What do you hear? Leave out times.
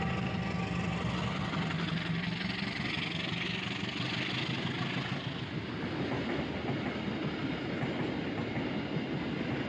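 Diesel locomotive hauling a freight train passes close by.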